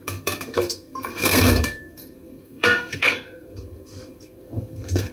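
Button mushrooms tipped off a steel plate into a steel pot of water: a short rush as they slide in and splash about a second in, among light clinks and knocks of the plate against the pot.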